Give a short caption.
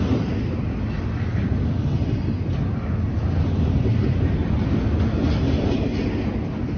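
Norfolk Southern freight train's double-stack container well cars rolling past, a steady rumble of steel wheels on rail with clacking as the wheels cross rail joints.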